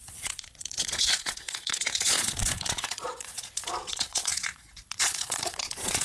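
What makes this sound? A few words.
foil wrapper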